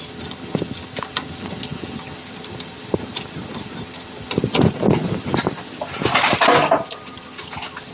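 Small clicks, taps and scraping rustles of a resistor's leads being worked into a CRT television's circuit board by hand, with a louder scrape about four and a half seconds in and the loudest rustling scrape about six seconds in.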